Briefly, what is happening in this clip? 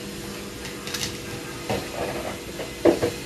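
A few light knocks and taps from cooking at a steel pot as green chillies are dropped into hot water for fried rice.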